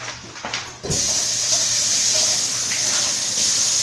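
Kitchen tap turned on about a second in, water running steadily into the sink, then shut off right at the end.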